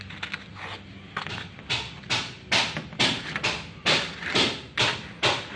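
A steady run of sharp knocks, about two and a half a second, starting about one and a half seconds in.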